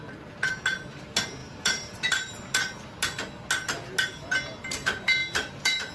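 Farrier's hammer striking a steel horseshoe in a steady run of ringing metal blows, about three a second.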